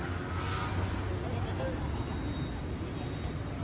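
Steady low background rumble, like road traffic, with faint distant voices.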